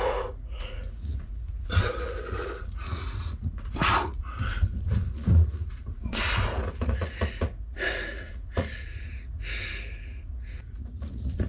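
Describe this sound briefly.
A man breathing hard during pull-ups on a wall-mounted chin-up bar.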